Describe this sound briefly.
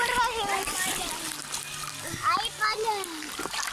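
Pool water splashing and sloshing around children wading in shallow water, with children's high voices calling out several times over it.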